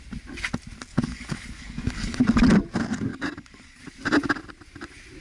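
Irregular scraping, knocking and rustling of someone clambering through a narrow, log-lined cave entrance shaft, with clothing and the camera rubbing against the walls; the loudest scrapes come about two seconds in and again about four seconds in.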